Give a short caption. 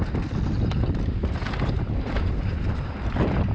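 Wind rushing over a GoPro's microphone as a mountain bike descends a dry, stony trail at speed. Tyre noise runs under it, with a few brief knocks and rattles from the bike over stones.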